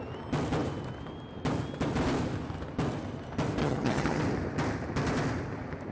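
Aerial fireworks shells bursting during a finale: a rapid, irregular string of loud booms, one or two a second, each followed by a rolling echo.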